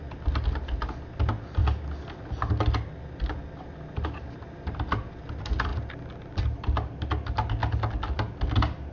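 Typing on a computer keyboard: irregular keystroke clicks in short runs with brief pauses between them.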